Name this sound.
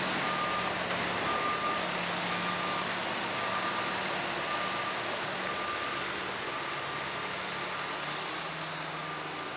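reversing alarm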